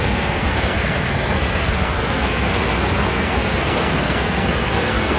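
Heavy rain pouring down: a loud, steady hiss that does not let up.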